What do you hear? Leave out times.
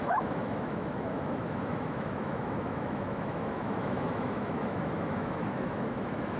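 Brittany Ferries' Armorique passing close by.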